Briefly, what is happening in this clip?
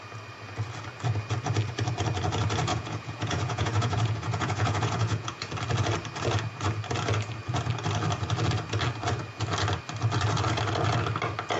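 Rapid, irregular clicking and scraping of a rake pick worked in and out of a six-pin Mila euro cylinder lock, raking the pins along the bottom of the keyway.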